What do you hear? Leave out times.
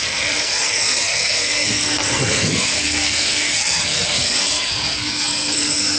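Steady hum and hiss of machinery running in a shipyard dry dock.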